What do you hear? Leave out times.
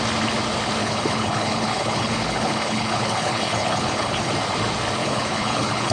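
Dishwasher motor running with a steady hum under a swishing water noise.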